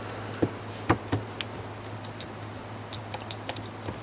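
Light, irregular clicks and taps of small parts being handled while working on a knitting machine's needle retainer bar, a few sharper clicks in the first second and a half, then a run of faint quick ticks.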